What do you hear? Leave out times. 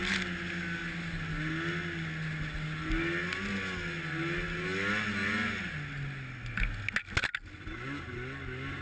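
Arctic Cat snowmobile engine running under way, its pitch rising and falling repeatedly with the throttle, over a steady hiss.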